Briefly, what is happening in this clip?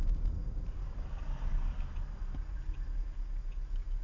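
Steady low rumble of a car driving along a street, engine and tyre noise heard from inside the car.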